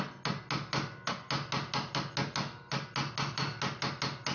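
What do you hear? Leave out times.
Small hammer tapping a steel bearing press tool from below, driving a new steering bearing up into the stub-axle housing of a Countax C300 lawn tractor.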